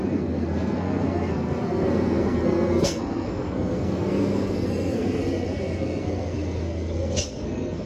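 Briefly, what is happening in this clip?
Diesel truck engines running at idle close by, with a steady low hum and a few sharp knocks.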